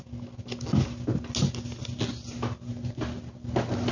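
A sheet of paper being folded and creased by hand: crinkling rustles and short taps as fingers press the fold flat against the table, the sharpest about a second in.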